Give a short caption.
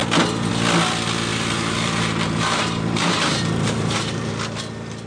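Wood chipper running, its engine drone steady underneath as branches are fed in and crack and splinter through the blades.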